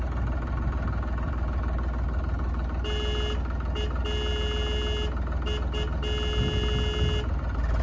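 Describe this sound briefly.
A vehicle engine running steadily.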